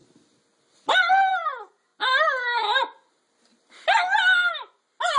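Alaskan Malamute puppy giving four drawn-out whining calls, each falling in pitch at its end, at a smoked bone it is wary of.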